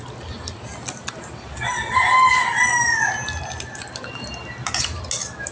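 A rooster crowing once, one long call starting about one and a half seconds in, with a few light clicks of a metal ladle against the cooking pot before and after.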